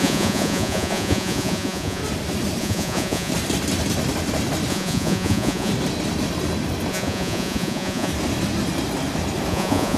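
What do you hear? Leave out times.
Freight cars of a CN mixed freight train (tank cars, covered hoppers, coil cars) rolling past on steel wheels.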